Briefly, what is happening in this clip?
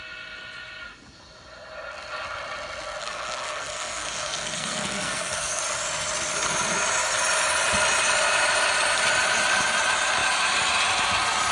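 Märklin S 3/6 H0 model steam locomotive starting off with its train.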